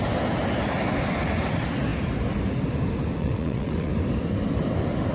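Steady rush of wind buffeting the microphone over the wash of breaking surf, rumbling most in the low end.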